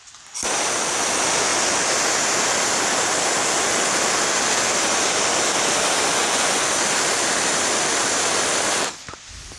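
Handheld gas torch lit with a click, then burning with a steady hiss for about eight seconds before being shut off: flame-sterilizing the blades of pruning shears between cuts.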